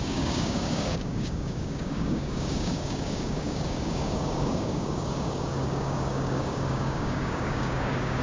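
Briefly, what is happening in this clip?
Ocean surf breaking on a sandy beach, a steady wash of noise with wind buffeting the microphone.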